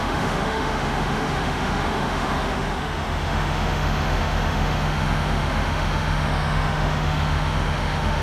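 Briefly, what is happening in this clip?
Train at a station with a steady low mechanical hum.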